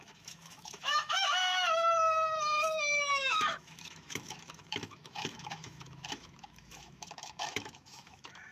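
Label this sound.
rooster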